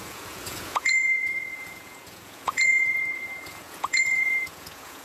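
A bicycle bell rung three times: each ring starts with a short upward chirp and then gives a clear ding that fades, the last one shorter.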